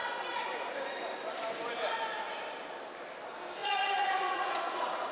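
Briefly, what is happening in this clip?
Indistinct voices echoing in a large sports hall: talk and calls from people around a judo mat, rising and falling, with a steady background of hall noise.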